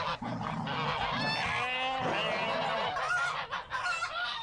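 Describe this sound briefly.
A flock of barnyard fowl calling loudly, many calls overlapping in a dense jumble, in a scene of a wolf dog attacking chickens.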